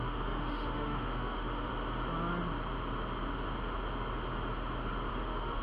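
Jeep driving along a dirt trail: steady engine and road noise heard from inside the cab.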